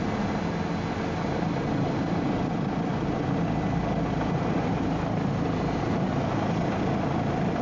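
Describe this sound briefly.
Helicopter engine and rotor running steadily, heard from inside the cabin while it sits on the ground.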